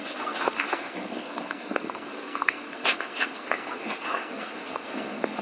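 Two puppies play-fighting right at the microphone: scuffling, mouthing and nipping at each other in a run of short, sharp clicks and rustles, with a brief squeak about two and a half seconds in.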